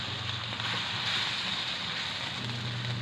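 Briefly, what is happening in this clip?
Corned beef and onions sizzling in a hot wok, stirred and scraped with a wooden spatula.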